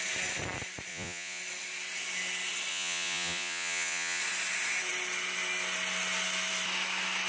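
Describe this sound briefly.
Electric angle grinder running steadily and grinding metal: a constant motor hum under the hiss of the disc on the workpiece.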